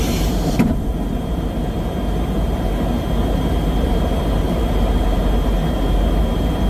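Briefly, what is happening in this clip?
Loud, steady in-flight noise of airflow and engines heard inside a KC-135 Stratotanker's boom operator pod while the refuelling boom is in contact.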